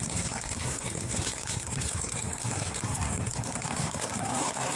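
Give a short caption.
Steady wind and road noise while riding a bicycle.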